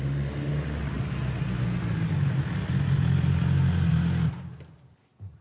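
Motorcycle engine running as the bike rides slowly in, getting steadily louder, then switched off abruptly about four and a half seconds in.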